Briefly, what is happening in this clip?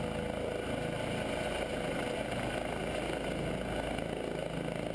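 Air-ambulance helicopter hovering close by while it edges in to land: steady rotor beat and turbine noise.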